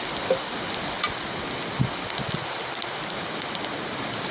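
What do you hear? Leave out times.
A small fire of split kindling crackling as it catches, with scattered sharp pops and a few light knocks as sticks are laid on it.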